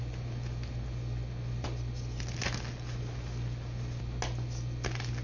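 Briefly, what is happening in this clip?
Blocks of plain white gym chalk being crushed and snapped by hand: irregular sharp cracks and crunches over a soft, powdery crumbling rustle, with a steady low hum underneath.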